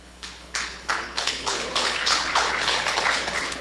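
Audience clapping: a few claps about half a second in, filling out into steady applause.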